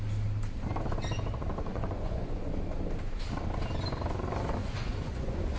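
Steady low drone and rushing wash of wind and sea heard from inside a tanker's wheelhouse as the ship ploughs through heavy storm waves.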